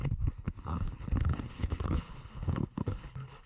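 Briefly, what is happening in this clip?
Handling noise on an action camera's microphone as it is moved and repositioned: irregular scrapes, knocks and rustling over a fluctuating low rumble.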